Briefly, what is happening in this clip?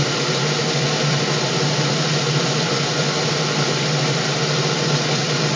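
Steady hum with an even hiss, unchanging in level throughout.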